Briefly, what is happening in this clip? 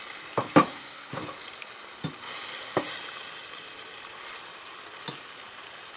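Floured carp pieces sizzling as they shallow-fry in oil in a pan.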